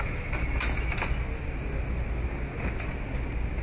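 Peterbilt truck cab door latch being worked and the door pulled open: two sharp metallic clicks about a second in, a few fainter clicks around them, over a steady low rumble.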